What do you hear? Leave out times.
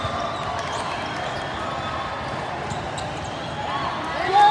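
Gym sound of an indoor volleyball match: spectators chattering, short high squeaks and sharp ball hits through the rally.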